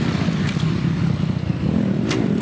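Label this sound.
motorcycle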